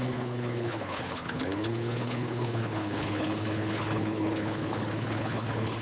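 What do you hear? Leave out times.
Motor vehicle engine running at steady revs, towing a line of sleds.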